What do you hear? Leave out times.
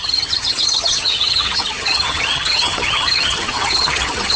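Water trickling and pouring into a koi pond.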